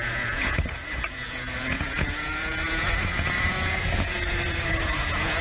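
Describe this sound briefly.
Racing kart engine heard onboard at race speed, its pitch climbing in repeated rises as the kart accelerates out of corners.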